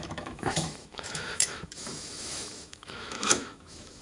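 Wooden jig parts being handled and set in place on a bench: light knocks, clicks and scrapes, with a few sharper clicks spread across the moment.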